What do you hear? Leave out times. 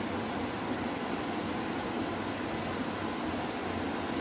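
Steady rush of river water spilling over a small weir and running fast, an even hiss-like roar.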